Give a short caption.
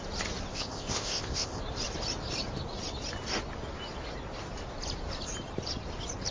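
Outdoor bush ambience: short bird chirps come here and there over a steady background hiss.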